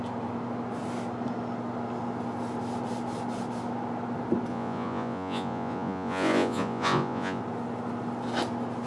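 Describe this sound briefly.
Rotary cutter strokes cutting through quilt batting and backing along a trimming ruler on a cutting mat.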